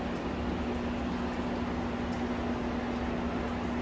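Steady room background: a constant low hum with an even hiss from running equipment.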